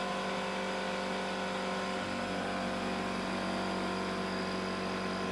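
Porter-Cable 6-gallon oil-free pancake air compressor running loud and steady as it fills its tank: a constant motor hum over an even hiss, loud enough that one has to yell over it.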